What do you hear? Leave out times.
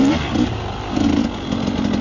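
Off-road dirt bike engine, heard from the bike itself, revving up and dropping back again and again as it is ridden along a rough trail.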